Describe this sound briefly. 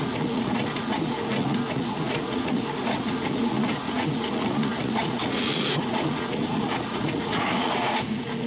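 Canon G3411 and Epson L132 ink-tank inkjet printers printing in fast mode: the print-head carriage shuttles with a pulsing motor hum and regular clicks.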